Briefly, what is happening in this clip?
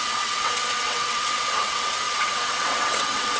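Computer mouse clicking at irregular intervals over a steady hiss with a constant high-pitched whine.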